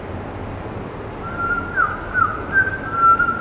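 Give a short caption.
Bird calls over a steady background hiss.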